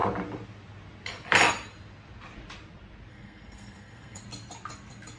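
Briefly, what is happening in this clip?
Kitchen utensils knocking against glass bowls: a few sharp knocks.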